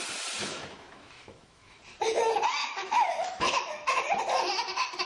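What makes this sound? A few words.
baby laughter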